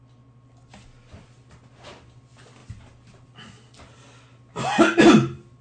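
A man coughing: two loud, quick bursts near the end, after a few seconds of faint small noises.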